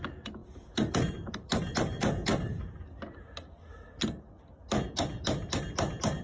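Ball-peen hammer tapping on a socket held against the outer race of a 6205 sealed ball bearing, driving it down into a mower blade spindle housing toward its seat. There is a group of sharp metallic taps about half a second in and a couple of faint ones midway, then a quick run of about eight taps near the end, roughly five a second.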